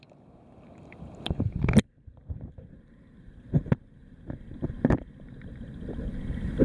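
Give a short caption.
Muffled underwater rumble of water moving around a submerged camera.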